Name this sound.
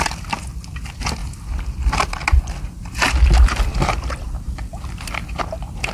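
water splashing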